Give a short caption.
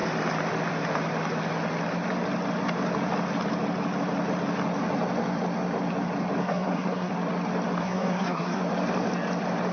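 Road and engine noise heard from inside a moving car, a steady drone with a low hum, picked up by a phone.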